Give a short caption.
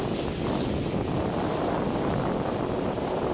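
Strong wind buffeting the microphone, with water rushing over choppy waves from a boat under way.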